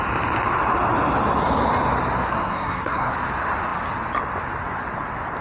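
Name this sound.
pickleball paddle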